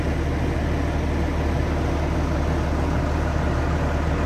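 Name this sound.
crane engine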